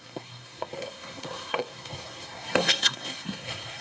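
Sliced tomatoes being spooned with a wooden spoon into shredded beef frying in a clay cazuela: light taps of the spoon and sizzling that flares up loudest about three seconds in.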